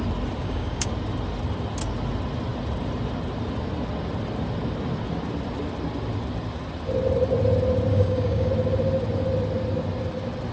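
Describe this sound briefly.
Boeing 737 flight-deck noise.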